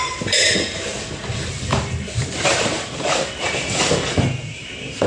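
Hard objects being handled: an irregular series of knocks and clinks with rustling in between, the sharpest knock about half a second in and another near the end.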